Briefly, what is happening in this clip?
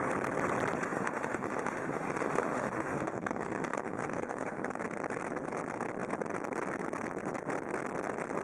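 Steady rushing noise of wind and engine aboard a flying Eagle powered hang-glider trike.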